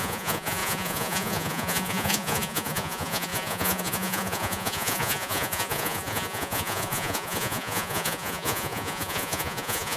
Ascolto il tuo cuore, città, I listen to your heart, city. Several chapters **SCROLL DOWN FOR ALL RECORDINGS** - Three ambiances April 27th in the time of COVID19 Soundscape
"Three ambiances April 27th in the time of COVID19" Soundscape
Chapter LVIII of Ascolto il tuo cuore, città. I listen to your heart, city
Monday April 27th 2020. Fixed position on an internal terrace at San Salvario district Turin, forty eight days after emergency disposition due to the epidemic of COVID19.
Three recording realized at 11:00 a.m., 6:00 p.m. and 10:00 p.m. each one of 4’33”, in the frame of the project (R)ears window METS Cuneo Conservatory) (and maybe Les ambiances des espaces publics en temps de Coronavirus et de confinement, CRESSON-Grenoble) research activity. Similar was on April 25th
The three audio samplings are assembled here in a single audio file in chronological sequence, separated by 7'' of silence. Total duration: 13’53”